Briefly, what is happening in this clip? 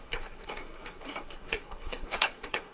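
Irregular light clicks and ticks of a hand tool working at the mounting screws of the Apple Lisa's CRT, over a faint low hum.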